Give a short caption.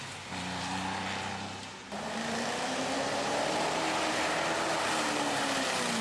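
Historic rally cars, the first a Porsche 911 with its flat-six, driven hard past on forest stages, engines revving up and falling away through the gears over tyre and gravel noise. The sound changes abruptly a few times as one car gives way to the next.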